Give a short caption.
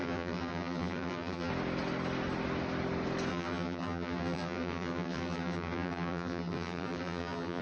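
Rotating drum of a paint drying line running.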